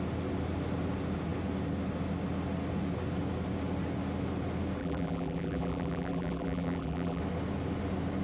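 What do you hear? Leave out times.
Diesel engine of a Vögele tracked asphalt paver running steadily at work, a constant low, heavy drone that does not change.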